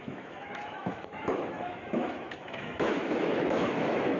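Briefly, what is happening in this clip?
Stun grenades going off in a street.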